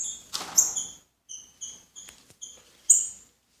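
Caged songbirds giving short, sharp chirping call notes, about three a second, with two brief handling scuffs in the first second.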